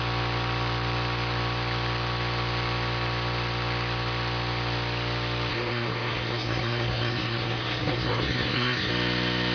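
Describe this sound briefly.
Pressure washer running steadily while siding is sprayed.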